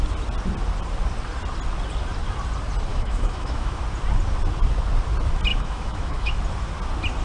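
Steady low wind rumble on the microphone, with four short high chirps in the second half, spaced a little under a second apart.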